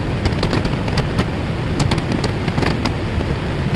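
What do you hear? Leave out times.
Thin wooden jigsaw puzzle pieces clicking and rustling as hands slide and sort them across a table: a dense, irregular run of light clicks and taps.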